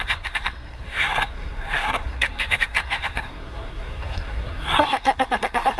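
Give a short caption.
Frogs croaking in rapid rattling pulse trains.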